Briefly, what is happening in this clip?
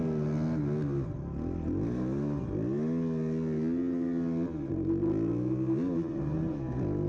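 2007 Yamaha YZ450F's 450 cc four-stroke single-cylinder engine, on a 2moto snowbike track conversion, revving up and down again and again under load in deep powder.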